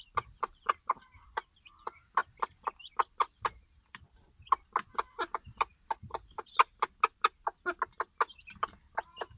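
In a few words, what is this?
chicken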